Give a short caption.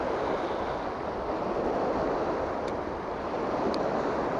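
Small waves washing in over a rocky reef shore.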